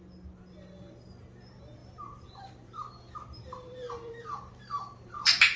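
Flat-coated retriever puppy whimpering: a string of short, high calls that fall in pitch, starting about one and a half seconds in. Near the end comes one loud, sharp click of a training clicker, the marker that a treat is coming.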